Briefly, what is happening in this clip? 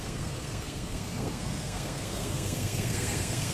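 Street traffic, mostly motorcycles and cars, passing on the road alongside: a steady hum with a few louder swells as vehicles go by, and some wind rumble on the microphone.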